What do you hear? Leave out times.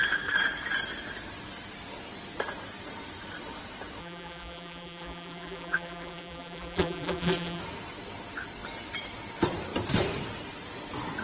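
Factory work at a mechanical power press trimming metal float ball parts: the metal pieces clink and rattle as they are handled and loaded, with sharp knocks at irregular intervals over a steady machine hiss.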